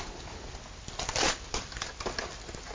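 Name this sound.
plastic wrapper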